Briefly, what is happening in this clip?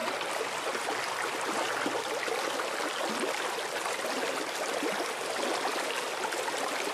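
Shallow creek running over rocks: a steady rush of flowing water.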